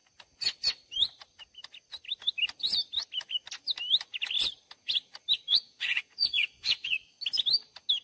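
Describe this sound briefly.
Lesser green leafbirds (cucak ijo mini) calling back and forth in rapid, sharp, sliding chirps, like two birds fighting. It is a lure recording made to draw wild leafbirds to a trap. A faint steady high tone runs underneath.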